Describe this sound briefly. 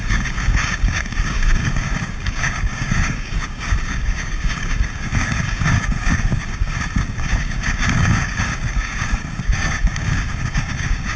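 Wind rushing over a GoPro camera's microphone at skiing speed, with gusty low rumbling, mixed with skis hissing through deep powder snow.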